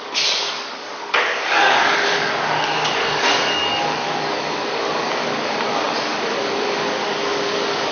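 A short laugh, then about a second and a half in a steady rushing hum of air-handling equipment comes up suddenly and runs on, with a brief high beep around the middle.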